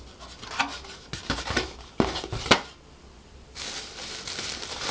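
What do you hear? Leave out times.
Printed paper wrapping torn and pulled off a cardboard takeaway food box in a long run of sharp, irregular rustles.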